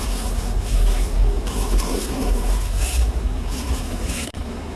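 A gloved hand packing grated beetroot and onion into a glass jar: soft irregular rustling and squishing of the vegetables with low handling thumps, and a short clink of the jar near the start. A faint steady hum sits underneath.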